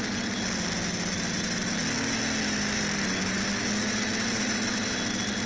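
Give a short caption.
TBS Discovery quadcopter's electric motors and propellers droning steadily, heard from the onboard camera.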